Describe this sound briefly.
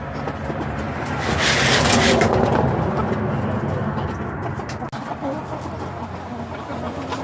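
Backyard chickens clucking and calling in the coop.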